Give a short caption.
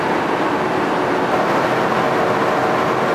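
Big A 2800 floater's 8.3-litre turbocharged straight-six Cummins engine running under load in the field.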